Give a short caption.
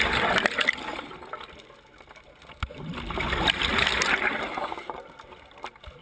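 Scuba diver's regulator breathing heard underwater.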